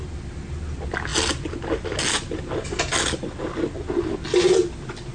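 Mouth noises of a wine taster slurping air through a mouthful of red wine and swishing it: several short hissing slurps, the loudest about four and a half seconds in.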